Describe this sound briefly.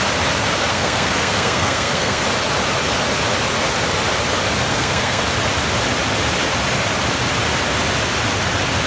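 Mountain creek cascading down a steep rock slab as a waterfall: a steady rush of whitewater.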